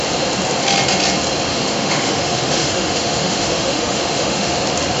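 Æbleskiver batter sizzling in an æbleskiver pan, a steady low hiss, with a brief scrape of a knitting needle against the pan about a second in as the balls are turned.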